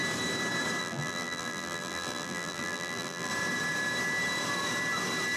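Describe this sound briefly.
Hardinge Quest 8/51 CNC turn-mill lathe machining a bar part under flood coolant: a steady spray and machine noise with a high, steady whine.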